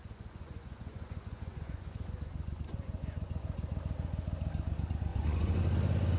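Boat motors running at speed, the rapid firing pulse growing steadily louder and settling into a strong, steady low drone over the last two seconds.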